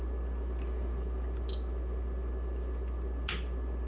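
A single sharp click about three and a half seconds in, from the toggle switch of an Anatek 50-1D bench power supply being flipped, over a low steady hum.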